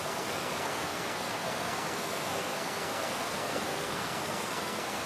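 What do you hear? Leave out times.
Shallow mountain stream flowing over smooth bedrock slabs, a steady rushing of water.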